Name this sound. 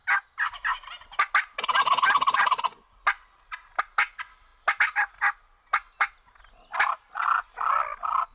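turkey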